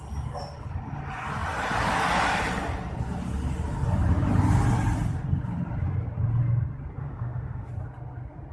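Road traffic going by: two swells of vehicle noise rise and fade a couple of seconds apart over a steady low hum, then it quietens.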